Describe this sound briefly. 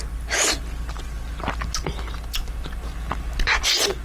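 Close-miked eating sounds: wet lip smacks and mouth clicks as food is chewed and fingers are licked.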